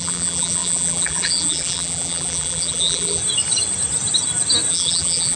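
Insects trilling steadily at a high pitch, with scattered small bird chirps.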